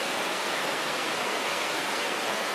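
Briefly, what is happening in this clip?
Steady, even rush of fast-flowing water from a stream running below a waterfall.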